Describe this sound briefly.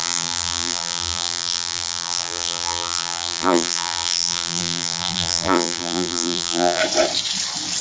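Elephant foot yam and shrimp koftas deep-frying in hot oil in an iron kadai: a steady sizzle with scattered pops and crackles.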